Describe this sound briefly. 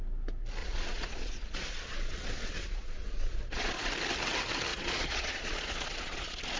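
Plastic garbage bags and loose rubbish rustling and crackling as hands rummage through a waste bin, over a steady low rumble.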